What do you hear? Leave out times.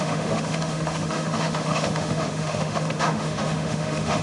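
Tractor engine running at a steady pitch while pulling a potato digger through soil, with irregular rattling and clatter from the implement.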